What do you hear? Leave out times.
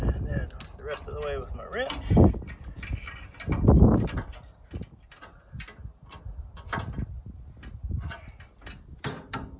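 Hammer blows on the steel receiver slide of a cattle squeeze chute's wheel kit, driving it into the hitch slot.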